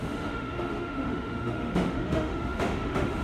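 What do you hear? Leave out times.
New York City Subway train moving through an underground station.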